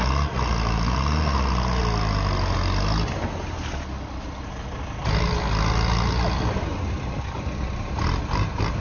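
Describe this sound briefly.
Kubota tractor's diesel engine working under load as its front dozer blade pushes against a tree stump, its pitch rising and falling.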